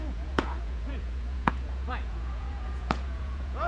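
Beach tennis paddles striking the ball in a rally: a serve and then three returns, four sharp pocks spaced about half a second to a second and a half apart, over a low steady hum.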